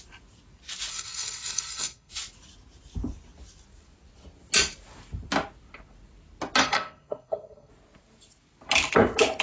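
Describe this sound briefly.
Paintbrush rubbing over sketchbook paper in circular strokes, a scratchy swishing.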